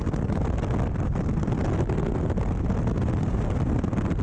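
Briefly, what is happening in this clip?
Steady wind rush on the microphone while riding a 2016 Indian Springfield motorcycle at road speed, mixed with its V-twin engine and road noise. Loud and even, with no gear changes or revving standing out.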